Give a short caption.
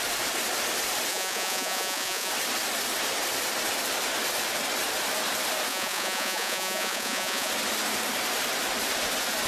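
Several O-gauge Lionel and Williams model trains running together on three-rail tinplate tubular track: a steady, even rushing noise of wheels and motors on the metal rails.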